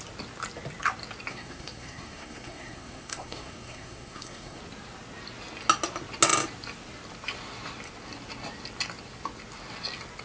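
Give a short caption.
Close-miked chewing of fried chicken, with wet mouth noises and small clicks throughout.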